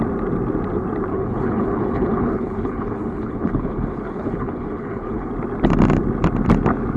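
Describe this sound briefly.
Steady rolling and wind noise of a bicycle riding on an asphalt street, heard through a bike-mounted camera.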